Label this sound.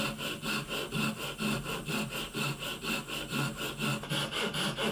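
hand saw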